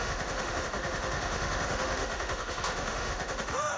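Engine running with a rapid, steady low rumble, played back through speakers, cutting off suddenly just before the end.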